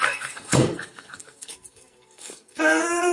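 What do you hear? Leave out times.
A man and a woman laughing hard, ending in a quick run of short ha-ha pulses.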